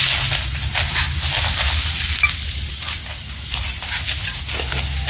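Desi ghee sizzling on a paratha on a hot tawa as it is spread over the flatbread with a spoon, a continuous hiss with scattered crackles over a low steady rumble.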